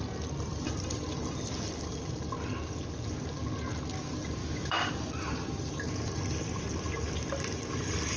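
Wooden spoon stirring chicken curry in a hot clay pot, the gravy faintly sizzling. There is one sharp knock about four and a half seconds in, and the hiss grows near the end.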